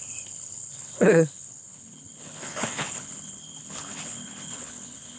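Steady high-pitched chorus of insects, typical of crickets, with a short vocal sound about half a second in and faint rustles later.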